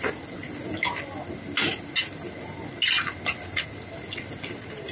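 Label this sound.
cricket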